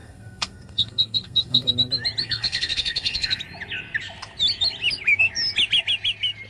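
A songbird singing: a run of high, repeated chirps that speeds up into a fast trill, then varied warbling phrases.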